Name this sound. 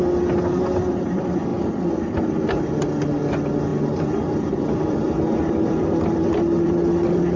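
miniature locomotive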